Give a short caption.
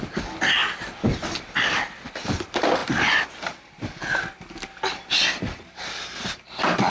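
Short, irregular breathy panting and small vocal noises close to the microphone.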